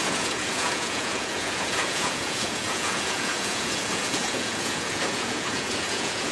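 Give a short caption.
Freight train of tank cars and a covered hopper rolling past close by, its wheels clicking and clacking over the rail joints.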